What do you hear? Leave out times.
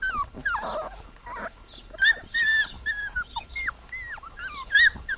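Three-week-old Labrador puppy whimpering in many short squeaks that bend up and down in pitch.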